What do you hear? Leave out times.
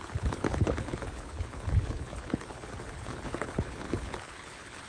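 Steady rain falling on trees and foliage.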